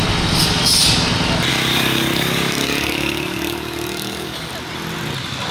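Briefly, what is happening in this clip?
Car running on the road, heard from inside the cabin as a heavy low rumble.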